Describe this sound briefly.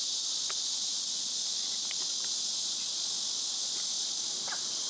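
Steady, loud, shrill chorus of insects, with a few short chirps scattered through it.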